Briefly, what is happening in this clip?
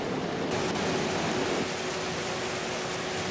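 Construction-waste recycling plant machinery (shredding and pelletizing line) running: a steady, loud mechanical noise with a constant hum.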